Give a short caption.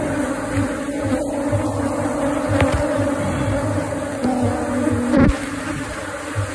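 Honeybee colony buzzing steadily as its comb is cut out of a tree trunk.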